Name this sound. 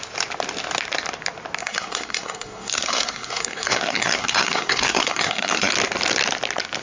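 plastic bag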